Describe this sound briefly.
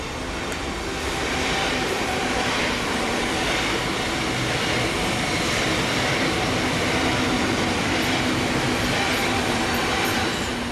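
Electric multiple unit train passing close by: wheel-on-rail noise with a steady motor hum, swelling as it nears and staying loud as the carriages go by.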